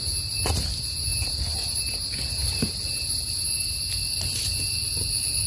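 Steady high-pitched buzz of forest insects, with a few soft clicks and scrapes as a knife trims soil from the base of a wild mushroom.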